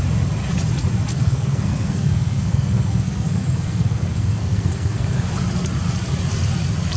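A steady low rumble of outdoor background noise, with a few faint clicks.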